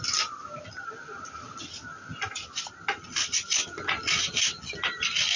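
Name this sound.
water pouring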